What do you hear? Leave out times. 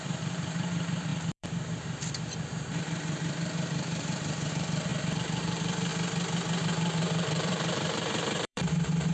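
Tata LPT 407 light truck's four-cylinder diesel engine running.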